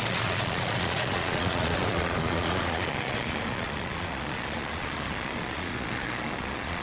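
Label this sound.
freight train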